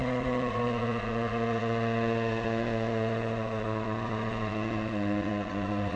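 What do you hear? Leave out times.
Rooftop outdoor warning siren sounding its daily noon test.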